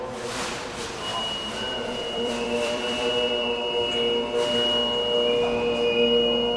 Matulji, Croatia, Sport Venue - Under Construction